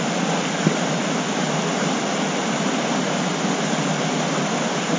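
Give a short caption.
Steady rush of a small trout stream running over rocky riffles.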